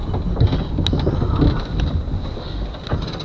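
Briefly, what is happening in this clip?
Velomobile rolling slowly over a rough dirt and gravel shoulder.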